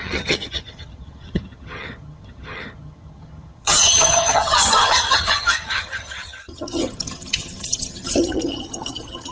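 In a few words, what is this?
water tap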